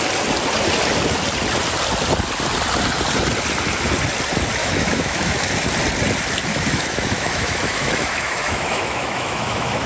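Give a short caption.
River water rushing steadily over a low rock ledge and through a shallow rapid.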